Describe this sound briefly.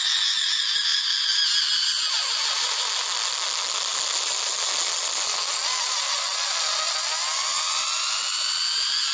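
Experimental noise composition: a dense, shrill wash of high-pitched tones with many overlapping glides sweeping up and down, and almost nothing in the bass.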